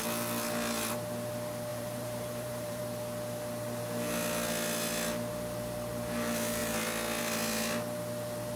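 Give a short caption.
Bench buffer motor running with a steady hum, while a carved wooden slingshot fork with a CA (superglue) finish is held lightly against its spinning loose-leaf buffing wheel to polish the finish.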